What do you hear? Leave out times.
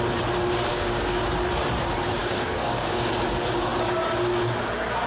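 Electric drive motors of a small tracked robot whining over a steady machine hum and hall din; the whine drops out and comes back several times as the robot stops and starts.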